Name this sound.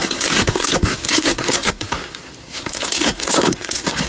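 slime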